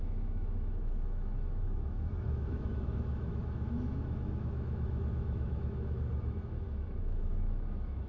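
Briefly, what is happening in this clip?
Mercedes-Benz Citaro C2G hybrid articulated bus's engine and Voith automatic gearbox, heard from the rear seats just in front of the engine, running steadily while the bus drives.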